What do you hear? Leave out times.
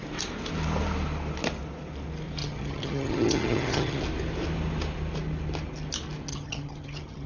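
Close-miked chewing of chili-salt roast duck: wet mouth sounds and many sharp crunching clicks from biting the crisp skin, over a low steady hum.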